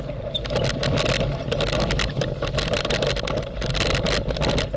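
Wheeled dryland dog rig pulled at speed by huskies over a rough, wet dirt trail: a steady loud rumbling rush from the wheels with constant rattling clicks and knocks from the frame.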